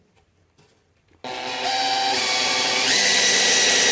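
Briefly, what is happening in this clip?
Cordless drill driving a screw through a metal bracket into wood.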